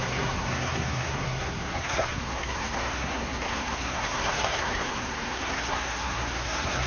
Waves gently breaking on lakeshore